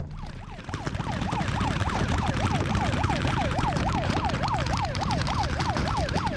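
A siren wailing in a fast up-and-down yelp, about three sweeps a second, over a steady patter of paintball markers firing.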